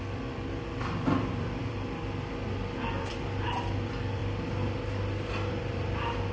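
Dogs whining and yipping a few times, the loudest call near the end, over a steady low hum, with a few sharp knocks.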